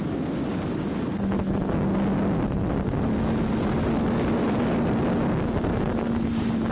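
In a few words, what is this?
motorcycle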